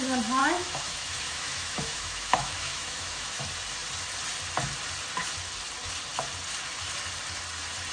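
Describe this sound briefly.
Cubed raw chicken breast hitting hot oil in a non-stick frying pan.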